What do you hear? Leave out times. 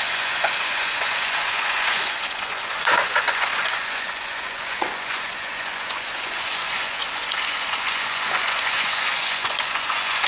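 Pumpkin shoots and long beans sizzling in a hot wok as they are tossed with two wooden spatulas, a steady hiss with scattered clicks and knocks of the spatulas against the pan.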